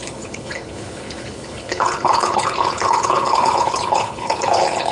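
Soy sauce pouring in a thin stream from its bottle into a glass measuring cup, trickling and splashing into the liquid already there; it becomes audible about two seconds in.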